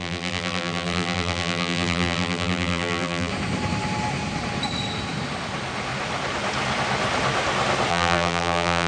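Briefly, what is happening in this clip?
Narrow-gauge steam train hauled by Saxon steam locomotives working hard, its exhaust and the clatter of coaches on the rails growing louder as it approaches.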